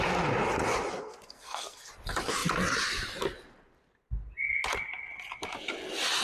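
Sticks clacking and skates and goalie gear scraping on the plastic floor in a goalmouth scramble of a roller hockey game. A little past halfway comes a referee's whistle, one steady blast about a second long, stopping play.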